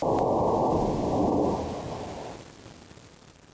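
An aerosol can blown open by a .22 bullet: a sudden, muffled rushing burst about a third of half a second in, fading away over the next two seconds or so.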